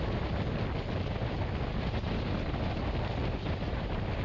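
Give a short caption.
Steady wind rushing over the microphone of a trike cruising at highway speed, mixed with engine and road noise.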